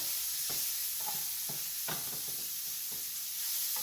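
Chopped onions, sweet peppers and green onions sizzling in hot grapeseed oil in a pan, stirred with a wooden spoon that knocks and scrapes against the pan several times, hardest about two seconds in.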